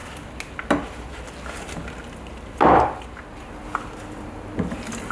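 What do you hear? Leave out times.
Paper towel rubbed along a wet steel bayonet blade.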